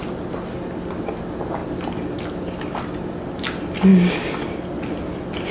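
Wet chewing and mouth sounds of someone eating saucy fettuccine alfredo, with small lip and tongue clicks throughout. Two louder slurping smacks stand out, one about four seconds in with a short low hum and another near the end.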